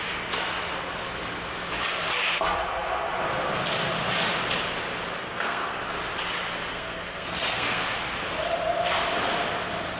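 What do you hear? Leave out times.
Ice hockey skates scraping and carving the ice in repeated short strokes.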